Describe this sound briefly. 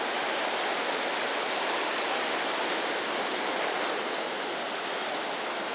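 Shallow sea surf washing in and out over sand at the water's edge.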